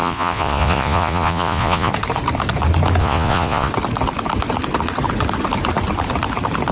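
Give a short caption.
A ridden horse's hooves clip-clopping rapidly and evenly on an asphalt road.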